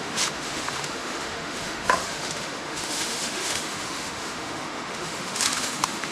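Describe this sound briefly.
Steady rushing of a river, with a few scattered sharp knocks and clicks.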